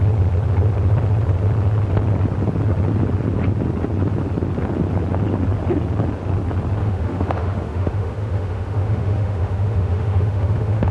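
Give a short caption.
Steady, loud rumble on an old film soundtrack.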